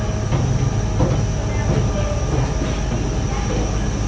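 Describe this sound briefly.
Steady low rumble and drone of a parked airliner and its ground equipment at the gate, with a thin high whine held throughout and a few faint knocks.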